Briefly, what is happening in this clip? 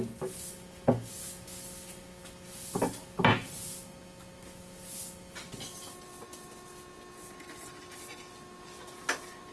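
Handling sounds of a wooden board on a workbench: scattered knocks and rubbing over quiet shop room tone.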